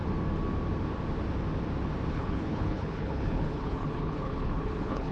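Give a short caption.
Dennis Trident 2 double-decker bus under way, heard inside the lower deck: steady engine and road noise.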